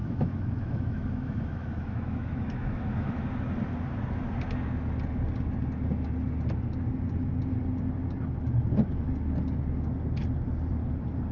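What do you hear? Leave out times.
Steady engine and road noise heard inside the cab of a moving pickup truck, with a few short knocks and clicks scattered through it.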